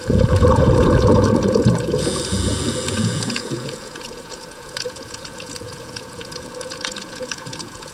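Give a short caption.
Scuba diver breathing through a regulator underwater.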